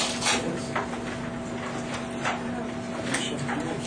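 Room noise with a steady hum and a few scattered sharp clicks and knocks, the loudest about half a second in.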